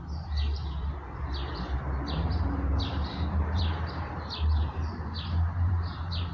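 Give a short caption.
Songbirds chirping and singing, many short high calls in quick succession.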